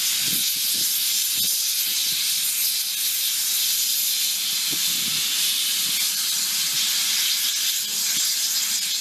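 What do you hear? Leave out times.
Steam hissing loudly from the open cylinder cocks of a 1923 Montreal Locomotive Works 0-6-0 steam switcher as it passes close by, over low thumps from the running gear.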